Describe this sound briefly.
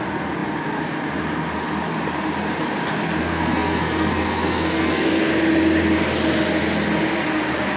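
Steady, loud vehicle noise, an even rumble and hiss.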